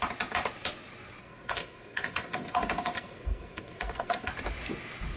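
Typing on a computer keyboard: quick runs of key clicks in three short bursts with brief pauses between them.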